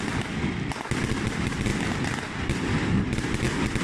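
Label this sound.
fireworks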